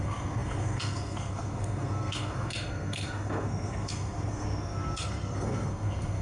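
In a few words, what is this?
eating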